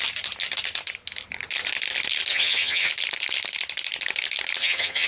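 Aerosol spray paint can being shaken, its mixing ball rattling rapidly inside, ready for spraying. The shaking slackens briefly after about a second, then goes on steadily.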